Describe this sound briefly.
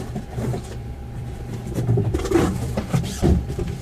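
Knocks, thumps and scuffs of heavy cardboard card boxes being handled and moved, over a steady electrical hum.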